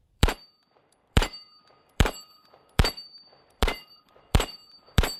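Canik TP9SFL 9mm pistol fired seven times in a steady rhythm, a bit under a second apart, with steel plate targets ringing with a clear tone after the hits.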